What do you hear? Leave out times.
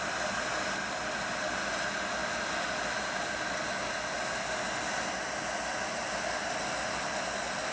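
Handheld heat gun running steadily, a rushing blow with a steady whine, as it heats the aluminum engine case around the bearing bore so the bearing will drop out.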